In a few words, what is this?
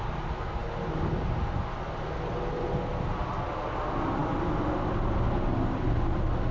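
car engine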